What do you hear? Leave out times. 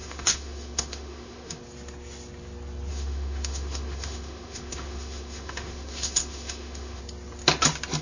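Scattered sharp clicks and taps of small metal parts and a hand tool against a Rochester Quadrajet carburetor body as it is taken apart.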